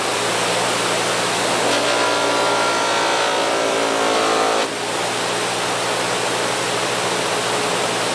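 Electric bench buffer running at low buffing speed, its cloth wheel spinning with a steady hum. Work is pressed against the wheel from about one and a half seconds in to about four and a half seconds in, and again near the end, which adds a louder rubbing whine.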